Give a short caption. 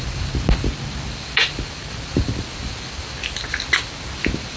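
A small curly-haired puppy licking and mouthing close to the microphone: irregular wet clicks and smacks.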